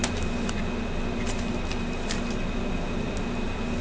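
Steady background hum with a few faint, scattered clicks and taps as a toy egg is handled.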